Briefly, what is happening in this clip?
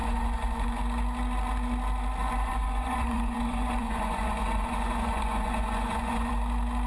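Chang Jiang 750 sidecar motorcycle's side-valve flat-twin engine running steadily under way, its speed rising and falling a little. Heavy wind rumble on the microphone runs underneath.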